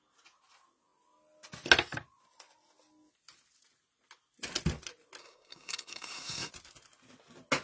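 Artificial fall leaves and craft decor being handled and pushed into a bow: scattered light clicks and rustling, two louder knocks about two and four and a half seconds in, and a longer stretch of rustling near the end.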